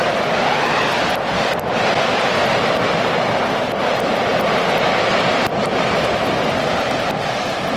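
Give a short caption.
Steady jet-like roar of a lava fountain erupting from a vent of the Cumbre Vieja volcano.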